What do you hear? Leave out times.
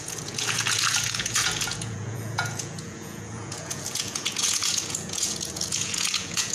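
Butter paper crinkling and rustling under fingers as baked egg biscuits are picked off it, with many small irregular crackles and light clicks.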